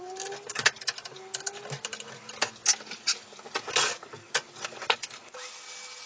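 Canister vacuum cleaner running, its motor pitch wandering and rising, with scattered sharp clicks and knocks from tools and case parts being handled. About five and a half seconds in, the sound changes abruptly to a steady hum with hiss.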